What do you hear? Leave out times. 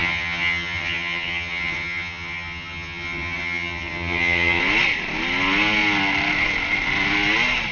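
Dirt bike engine ridden hard, its pitch repeatedly climbing and falling as the throttle is opened and rolled off through the gears.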